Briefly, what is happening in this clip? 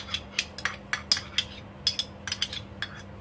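A metal spoon clinking and scraping against a small dish as thick sauce is scooped out onto chicken in a ceramic bowl.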